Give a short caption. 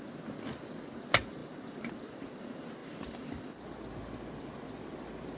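Steady high-pitched insect chirring in a field.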